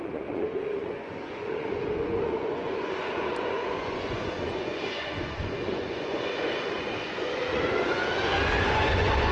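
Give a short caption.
Airbus A320neo's CFM LEAP-1A turbofans running at low power with a steady whine as the jet moves onto the runway.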